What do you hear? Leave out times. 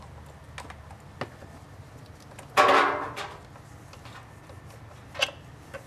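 Light metallic clicks and taps of loose transmission bell housing bolts being fished out and handled.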